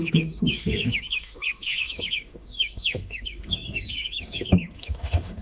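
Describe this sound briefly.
A crate full of six-day-old ducklings peeping continuously, many fast, high chirps overlapping one another.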